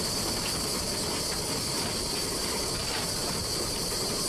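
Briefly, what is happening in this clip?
1925 La Meuse steam locomotive running, heard from the cab: a steady hiss over the rumble of wheels on the rails, with an occasional faint click from the track.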